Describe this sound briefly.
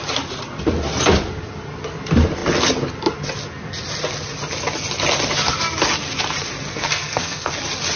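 Household handling noises: scattered knocks and clicks with light rustling as things are picked up and moved about.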